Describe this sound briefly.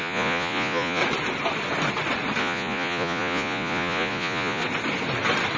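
A steady hiss with a few faint clicks scattered through it.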